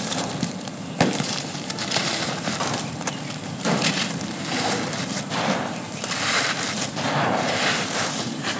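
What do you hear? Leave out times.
Soft, dry cement clumps crushed and crumbled in bare hands over a heap of dusty cement powder: a continuous gritty crunching, dotted all through with sharp little crackles as pieces snap apart.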